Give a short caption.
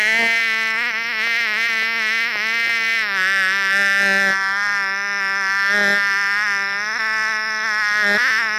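Close, continuous buzz of a flying mosquito, its pitch wavering up and down as it flies about.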